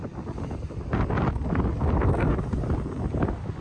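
Strong wind buffeting the microphone, a rough, gusty rumble that grows louder about a second in.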